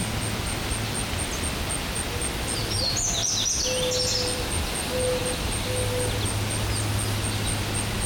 Trail, Ouabache State Park, Bluffton, IN, USA (recording by Mike Geglio) - Birds and insects on Trail 1, Ouabache State Park, Bluffton, IN, USA (recording by Mike Geglio)
Audio recorded by Mike Geglio. Birds and insects on Trail 1 at Ouabache State Park. Recorded at an Arts in the Parks Soundscape workshop at Ouabache State Park, Bluffton, IN. Sponsored by the Indiana Arts Commission and the Indiana Department of Natural Resources.
Indiana, USA, 21 July 2019